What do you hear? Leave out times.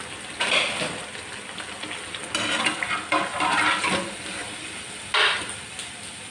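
Cabbage pakoras deep-frying in hot oil with a steady sizzle that gradually quietens, while a wire-mesh skimmer scrapes and clatters against the pan several times as the fritters are turned and lifted out.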